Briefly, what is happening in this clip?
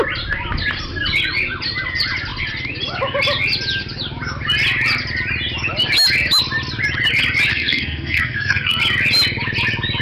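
Many caged songbirds singing at once, a dense chorus of overlapping rapid chirps, trills and whistles, over a steady low background rumble.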